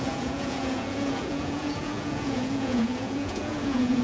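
A motor running steadily, its hum drifting slightly up and down in pitch, over constant street background noise.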